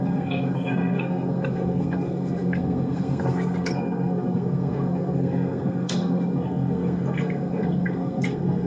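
Metal spoon scraping and clicking now and then against a plastic cup of cottage cheese and fruit, with soft chewing, over a steady low hum.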